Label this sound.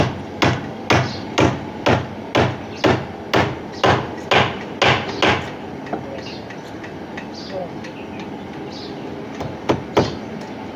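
hammer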